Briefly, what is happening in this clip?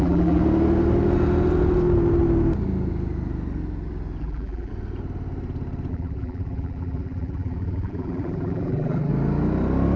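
KTM 1290 Super Adventure R's LC8 V-twin engine pulling hard on the road, its revs rising and falling in long sweeps.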